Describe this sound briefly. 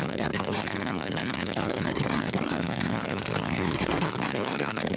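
1993 Dodge Ram's Cummins 5.9-litre six-cylinder turbo diesel running as the pickup drives along, heard with heavy wind buffeting on a microphone held out the side window.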